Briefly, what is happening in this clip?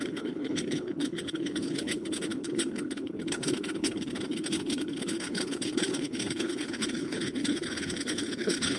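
Belgian balance siphon coffee maker brewing: boiling water and steam pushed from the heated copper boiler through the siphon tube into the glass bowl, bubbling and gurgling through the coffee grounds.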